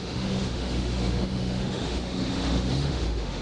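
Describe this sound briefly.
Stock car engine running hard at race speed, its pitch holding steady.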